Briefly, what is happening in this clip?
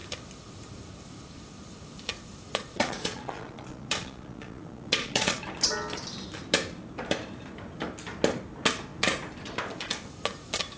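Popcorn kernels popping in a pan.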